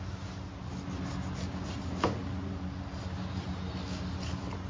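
Cleaver slicing the skin off a whole pineapple on a wooden chopping block: faint rasping strokes, with one sharper knock of the blade against the block a little past two seconds in, over a steady low hum.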